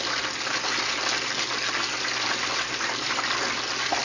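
Chicken frying in hot oil in a lidded pot on a gas burner: a steady sizzling hiss.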